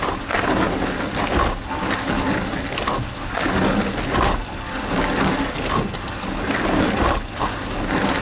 Sound effects > Objects / House appliances
Close-up AB recording of a dishwasher EM272 mics
dishwasher, lave-vaisselle, machine, water